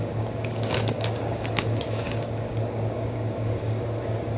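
A few short crinkles from a plastic candy bag being handled, over a steady low hum in the room.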